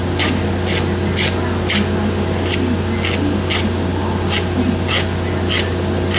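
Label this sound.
nail file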